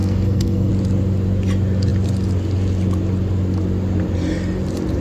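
A steady low hum with a few faint ticks and rustles over it.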